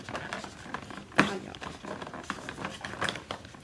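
Fingers prying open a cardboard advent calendar door: a run of small crackles and taps, with a sharper snap about one and a half seconds in.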